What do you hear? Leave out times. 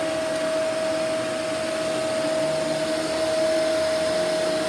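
Vacuum cleaner switched on.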